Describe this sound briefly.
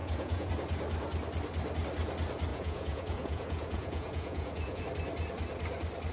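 Bag-on-roll making machine running, its mechanism cycling in a rapid, even rhythm over a steady low hum.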